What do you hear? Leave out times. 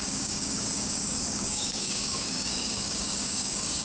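Street ambience with car traffic passing slowly: a steady low hum under a constant high hiss.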